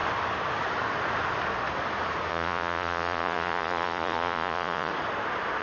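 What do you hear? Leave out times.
Boeing 747-400's four turbofan engines at takeoff power as the jet climbs away: a steady, loud jet roar with a low rumble beneath it.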